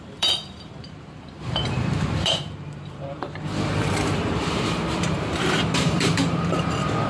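Sledgehammer blows on a steel drift punch driving the worn, pitted rear wheel bearing out of a Maruti Suzuki Alto 800 brake drum hub: three ringing metal strikes about half a second apart, then one more about two seconds in. After that the hammering stops and a steady background rumble builds, with a couple of light metal clinks.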